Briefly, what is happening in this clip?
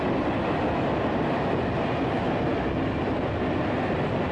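Freight train of Eas-z open wagons rolling past at speed: a loud, steady rumble and clatter of steel wheels on the rails.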